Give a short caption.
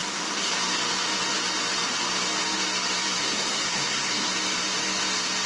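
Mondial Dinâmico 700-watt four-blade blender running steadily at a raised speed, blending papaya, banana and milk into a smoothie.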